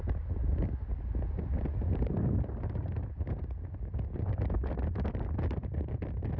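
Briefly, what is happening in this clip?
Mercedes-Benz E63 AMG (W212) with its naturally aspirated 6.2-litre V8, driven at highway speed: a deep steady engine and road rumble under heavy wind rush.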